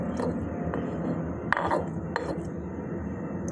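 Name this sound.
mortar and pestle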